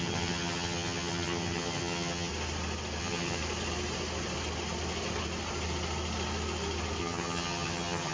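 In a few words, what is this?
tractor engine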